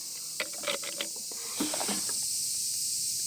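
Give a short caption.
A carbonated grapefruit sour fizzing steadily over ice in a glass, with a few sharp ice cracks.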